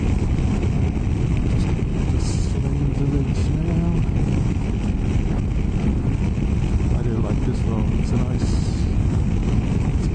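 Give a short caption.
BMW F800GS parallel-twin motorcycle engine running steadily at cruising speed, with wind noise on the microphone.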